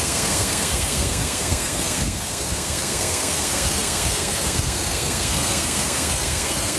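Waterfall pouring into its plunge pool: a loud, steady rush of water.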